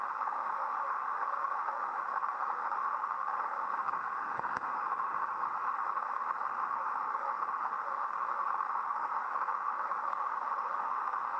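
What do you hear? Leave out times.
Steady underwater noise picked up by a submerged camera.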